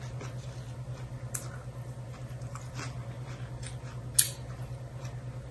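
Someone eating a fresh garden salad: faint, scattered crunches and small clicks, one sharper click about four seconds in, over a steady low hum.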